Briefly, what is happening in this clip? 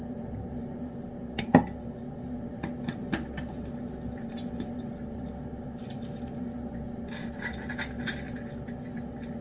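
A cat eating wet food from a ceramic dish: soft chewing and licking with a few sharp clinks and knocks.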